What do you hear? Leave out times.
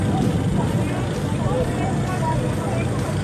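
Steady low rumble of a passenger boat's engine under way, with people's voices chatting in the background.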